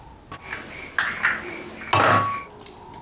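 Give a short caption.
Eggs being cracked into a bowl.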